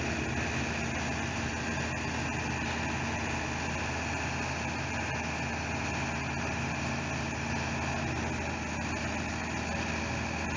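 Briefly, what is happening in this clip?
Mercedes-Benz Atego 1422 aerial ladder truck's diesel engine running steadily, powering the hydraulics while the 32 m ladder retracts and lowers.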